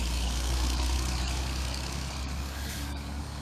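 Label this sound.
dump truck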